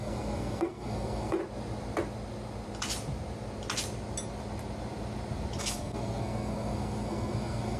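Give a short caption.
A steady engine drone runs throughout.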